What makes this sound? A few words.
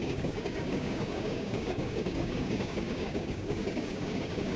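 train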